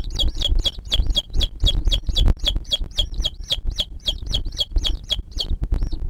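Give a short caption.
Booted eagle calling at the nest.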